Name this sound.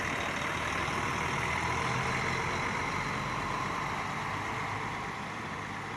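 bus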